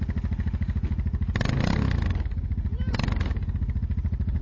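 An ATV engine idling steadily with a fast, even firing pulse, with two short rushes of noise over it about one and a half and three seconds in.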